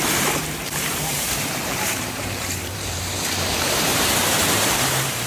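Small waves washing up on a sandy beach, the surf swelling louder about four seconds in, with wind on the microphone.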